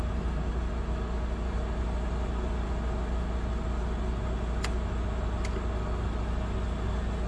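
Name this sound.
engine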